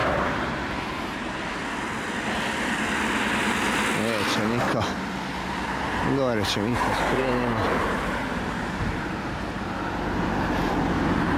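Cars passing by on a road, each a swelling and fading rush of tyre and engine noise: one fades just after the start, and others build about three and a half seconds in and again around seven.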